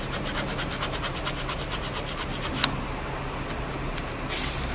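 Rapid scraping of a hand tool against the cut edge of a foam-core steel sandwich panel, about ten strokes a second for nearly three seconds, clearing the foam to bare the inner steel sheet. A sharp click follows, then one longer scrape.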